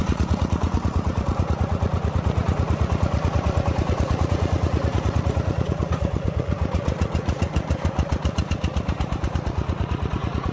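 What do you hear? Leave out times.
Single-cylinder diesel engine of a công nông three-wheeled farm truck loaded with sand, running under way with a rapid, even chugging beat.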